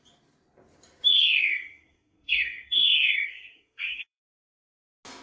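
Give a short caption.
Young green-winged saltator (trinca-ferro) singing: short phrases of two or three clear whistled notes, each sliding down in pitch.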